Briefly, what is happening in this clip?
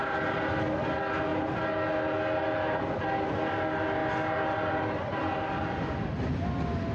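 Freight train rolling past, its autorack cars and boxcars clattering over the rail joints with steady wheel noise.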